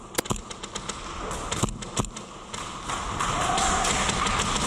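A few sharp, separate clicks and knocks of an airsoft close-quarters game, four of them in the first two and a half seconds, the loudest about half a second in; then a steady rustle of gear and movement against the helmet-mounted camera.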